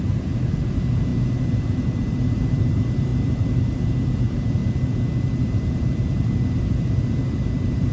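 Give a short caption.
Cabin noise of a high-wing Cessna in level flight: a steady, low engine and airflow drone with a faint steady high tone over it.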